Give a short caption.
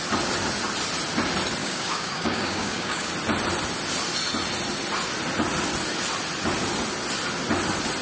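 CNC fence-mesh welding machine running, a steady dense clatter and hiss from its repeated welding strokes.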